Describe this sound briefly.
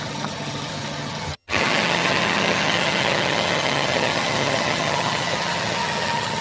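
Old Ford water truck's engine running under load as the truck drives along spraying water.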